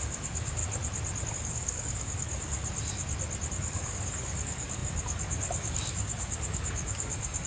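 Crickets trilling faintly and steadily, one continuous high-pitched pulsing trill, with a soft brief rustle right at the start.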